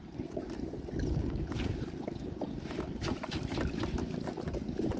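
Wind buffeting the microphone over water lapping against a small boat, with scattered light knocks.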